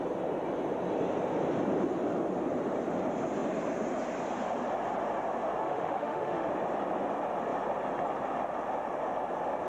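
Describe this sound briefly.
A freight train of high-sided covered sliding-wall wagons passing close by, with a steady noise of steel wheels running on the rails.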